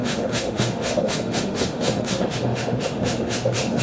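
A carrot being grated on a hand-held metal grater: quick, even rasping strokes at about five a second.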